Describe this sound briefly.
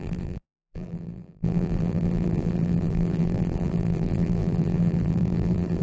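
Airbus A320 cabin noise from a window seat over the wing: the CFM56 engines running steadily with a low hum while the jet is on the ground.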